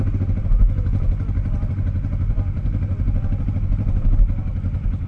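Street motorcycle engine running at low speed on a dirt trail, a steady low rumble.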